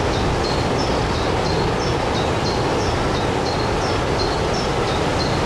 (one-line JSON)
{"title": "workum, suderséleane: small forest - the city, the country & me: wind blows through trees", "date": "2015-06-13 18:29:00", "description": "stormy late afternoon, wind blows through trees\nthe city, the country & me: june 13, 2015", "latitude": "52.97", "longitude": "5.41", "altitude": "2", "timezone": "Europe/Amsterdam"}